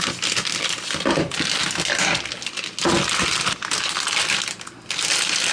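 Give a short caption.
Plastic zip-lock bags and plastic wrap crinkling and rustling in irregular bursts as bagged food is handled.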